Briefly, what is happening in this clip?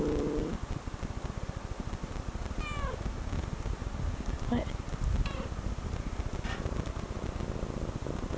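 Recorded cat meows played back through computer speakers.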